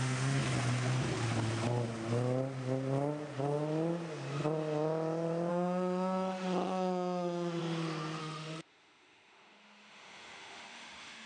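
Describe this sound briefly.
Renault Clio rally car's engine revving hard, its pitch climbing and dropping again and again through gear changes and lifts.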